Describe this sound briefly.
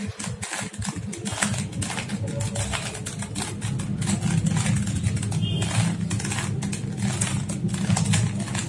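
A 3x3 Rubik's cube being twisted over and over, its plastic layers making a fast, uneven run of small clicks and rattles as the cube is scrambled.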